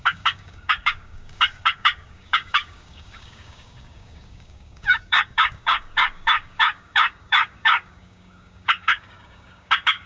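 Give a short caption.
Wild turkey gobblers gobbling: rapid rattling gobbles in several bursts, with two short single calls in the later part.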